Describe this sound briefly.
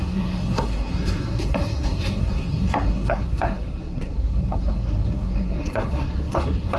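Kitchen knife slicing shallots on a wooden cutting board: sharp knocks of the blade against the board, coming in short runs with pauses between.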